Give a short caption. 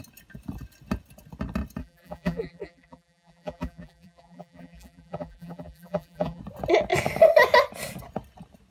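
Light, scattered pattering and clicking of two dwarf hamsters running together on a plastic saucer wheel.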